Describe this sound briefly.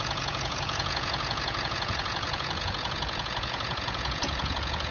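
International T444E 7.3-litre V8 turbo-diesel idling steadily with its diesel clatter.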